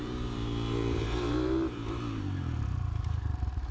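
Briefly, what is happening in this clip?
Modified Yamaha TTR125 flat-track bike's single-cylinder four-stroke engine revving up and down as the rider rolls on and off the throttle.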